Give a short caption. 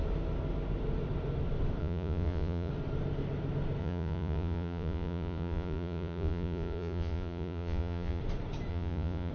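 MAN Lion's City NL323 city bus under way: steady diesel engine and drivetrain hum over a low rumble.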